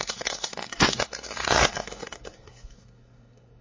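Crinkling of a foil trading-card pack wrapper as a pack of baseball cards is opened and handled, with small clicks and two louder crinkly bursts, about a second in and just before two seconds.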